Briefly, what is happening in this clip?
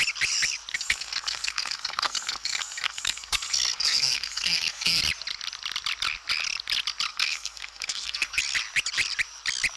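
Recorded swiftlet chick calls: a dense, continuous chorus of rapid, overlapping high chirps and twitters. It is a 'suara inap' roosting-call recording, played to lure swiftlets into a nesting house.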